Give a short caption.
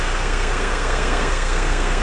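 Mercedes timber truck's diesel engine idling steadily, a constant low drone with no change in speed.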